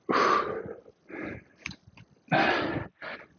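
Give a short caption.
A man breathing hard under exertion while lifting dumbbells.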